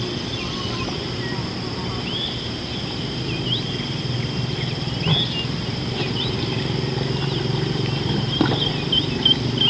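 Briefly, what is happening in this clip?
Bush ambience: a steady high-pitched insect trill runs throughout.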